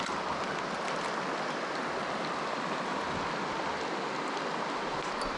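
Small mountain trout stream flowing: a steady rush of water, with one brief click under half a second in.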